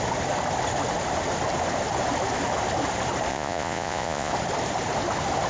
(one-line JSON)
{"title": "Sewell Mill Creek, Marietta, GA, USA - Sewell Mill Creek", "date": "2020-09-30 16:16:00", "description": "Right near the water of Sewell Mill Creek. Water flows over a fallen log to the right of the recorder and insects can be heard from each side. If you listen closely, you can hear a faint mechanical sawing sound to the left of the mic throughout parts of the recording. Some people can also be heard off to the left.\nThis recording was made with the unidirectional microphones of the Tascam DR-100mkiii. Some EQ was done in post to reduce rumble.", "latitude": "33.97", "longitude": "-84.46", "altitude": "291", "timezone": "America/New_York"}